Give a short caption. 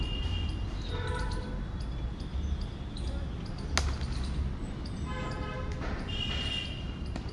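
Wind rumbling on a phone microphone out on an open field.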